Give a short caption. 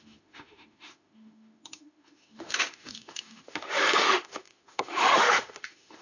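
Trading card packs being torn open.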